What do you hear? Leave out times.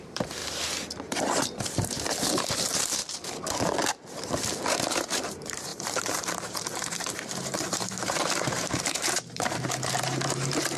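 Foil trading-card packs crinkling and rustling as they are lifted out of a cardboard hobby box and handled, with scattered sharp clicks and taps.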